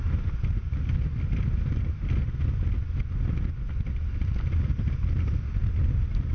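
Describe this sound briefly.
Wind rushing over the microphone of a Kawasaki Versys motorcycle at highway speed: a steady low rumble, with a faint steady engine hum underneath.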